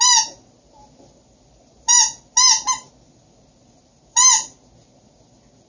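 Five short, high squeaks from a squeeze toy. There is one, then three in quick succession about one and a half seconds in, then one more near the end.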